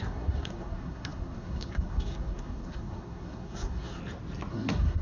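A person chewing a mouthful of deep-fried, oyster-sauce-marinated chicken close to the microphone: a string of wet mouth clicks and smacks, with a louder smack about four and a half seconds in.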